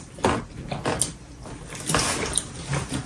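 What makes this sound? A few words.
cutlery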